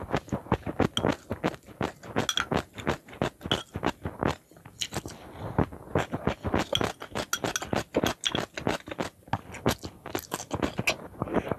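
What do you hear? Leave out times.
Close-miked crunching and chewing of raw vegetables and kebab: dense, irregular crisp bites and mouth sounds.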